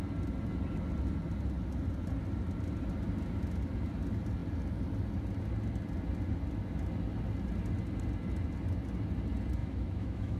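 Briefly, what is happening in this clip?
Boeing 737-800's CFM56-7B turbofan engines spooling up to takeoff thrust, heard from the cabin over the wing.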